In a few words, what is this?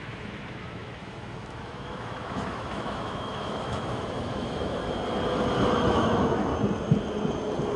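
tram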